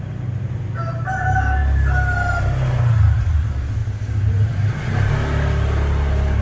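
A rooster crows once, a stepped call of about a second and a half starting a little over half a second in, over a steady low rumble.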